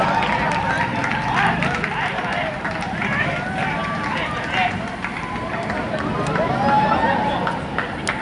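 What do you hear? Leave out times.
Baseball players and spectators shouting and cheering at a game-winning run, many voices overlapping.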